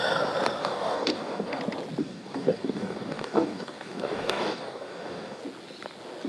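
Light clicks and knocks of fishing tackle being handled on a plastic kayak, over wind on the microphone.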